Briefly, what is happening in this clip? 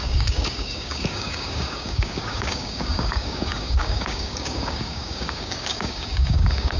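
Footsteps of heeled sandals clicking irregularly on a woodland path, over a steady high insect drone.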